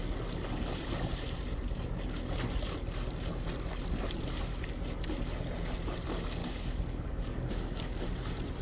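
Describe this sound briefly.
Steady wind noise on the microphone, with a boat engine running low and steady underneath.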